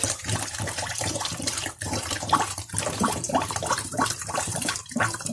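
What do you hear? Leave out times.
Petrol poured from a large plastic jug through a plastic funnel into a half-litre plastic bottle, mixing two-stroke fuel onto oil already in the bottle.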